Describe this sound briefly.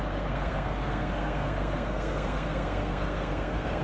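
Mercedes Arocs 1833 truck-mounted street sweeper working, its engine and sweeping gear running with a steady whine throughout.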